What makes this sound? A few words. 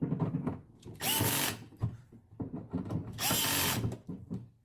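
cordless drill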